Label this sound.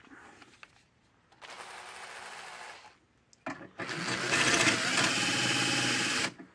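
drill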